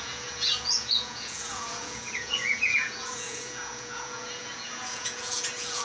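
Pitiguari (rufous-browed peppershrike) singing: short groups of sharp whistled notes about half a second in, again around two and a half seconds in, and near the end. A faint steady hum runs underneath.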